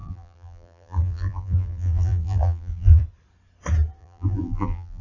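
Irregular close-miked clicks, taps and low thuds with some rustling: handling noise at the desk, such as a mouse being clicked and scrolled.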